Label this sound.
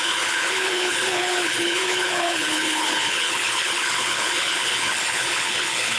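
hair dryer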